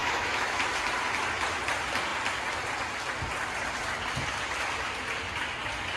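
Audience applauding in a large, echoing school gymnasium, the clapping slowly dying down.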